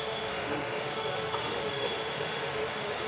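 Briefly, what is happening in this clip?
Creality CR-10 3D printer running steadily in the room: a constant fan hum with a thin high whine that drops out and comes back several times as the motors work through the print.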